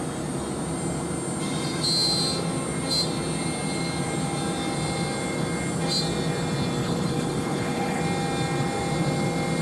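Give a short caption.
CNC router spindle running with a steady high whine while its bit drills clearance holes into an MDF board.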